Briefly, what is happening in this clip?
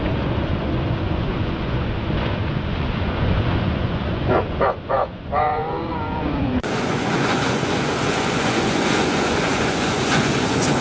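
Large barreling ocean waves breaking in a steady roar of surf.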